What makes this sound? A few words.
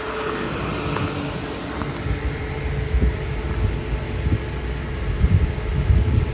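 wind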